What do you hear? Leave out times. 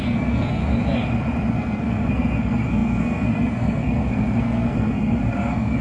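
Interior running noise of a Nishi-Kyushu Shinkansen Kamome (N700S) train at high speed: a steady low rumble with an even rushing hiss over it.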